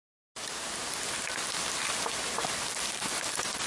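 Silent for the first half second, then faint outdoor ambience in a snowy forest: a steady soft hiss with scattered small clicks and ticks, two sharper ones about a second and a half and three and a half seconds in.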